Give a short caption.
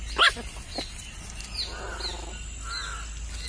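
Small puppies yelping and squealing in about a dozen short, sharp high cries, with some softer low grumbling between them as they tussle.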